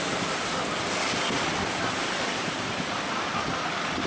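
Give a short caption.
Steady rush of breaking surf and wind on the microphone, with the engine of an outrigger fishing boat running under it.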